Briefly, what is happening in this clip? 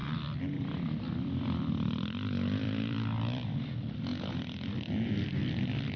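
Motocross dirt bikes racing, their engines revving up and down with the pitch rising and falling as the riders work the throttle. More than one bike is heard at once.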